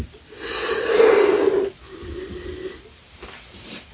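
A man sniffing deeply at the mouth of an open beer can: one long inhale through the nose lasting over a second, then a shorter, fainter sniff.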